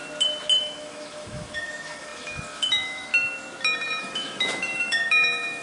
Garden chimes
Early March in South Yorkshire, close to the Moors of the Pennines. You may hear some of the wind noise as well as some of the garden birds in the background.
breeze, chimes, field-recording, rural-garden, sparrows